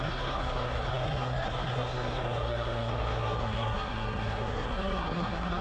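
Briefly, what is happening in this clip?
Motorcycle engine running under way at a steady road speed.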